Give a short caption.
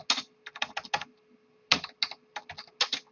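Typing on a computer keyboard: quick runs of keystrokes.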